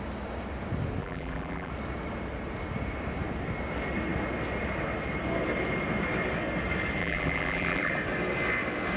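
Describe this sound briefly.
Airbus A330 freighter's twin jet engines at takeoff power as it climbs out.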